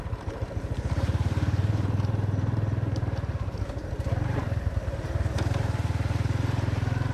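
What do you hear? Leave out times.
Motorcycle engine running under a steady low rumble of wind on the microphone.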